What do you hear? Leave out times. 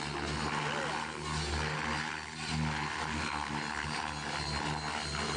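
Radio-controlled helicopter flying aerobatics: its motor and spinning rotor blades make a loud, steady sound with a high whine on top, swelling and easing as the rotor load changes through the manoeuvres.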